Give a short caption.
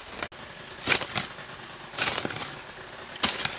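A hand hoe chopping into dry soil, roots and dead grass.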